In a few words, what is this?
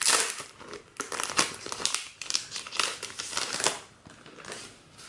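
plastic packaging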